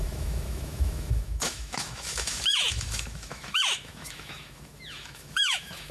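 Compound bow shot: a sharp snap of the release and a second crack a split second later, then three high, squealing calls that slide down in pitch, in the manner of elk mews.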